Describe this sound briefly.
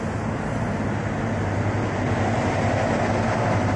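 Diesel freight locomotive hauling a long train of cement tank wagons.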